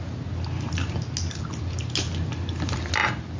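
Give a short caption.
Close-miked eating of crab: biting and chewing.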